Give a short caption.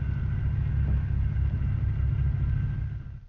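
Short Stirling bomber's Bristol Hercules radial engines heard from inside the aircraft at shutdown, after the switches-off order: a steady low rumble.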